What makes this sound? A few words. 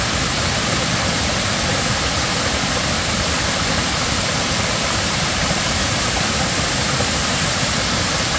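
waterfall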